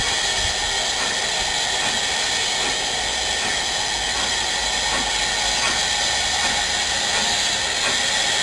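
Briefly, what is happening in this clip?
Steam locomotives standing in steam, giving off a steady hiss of escaping steam.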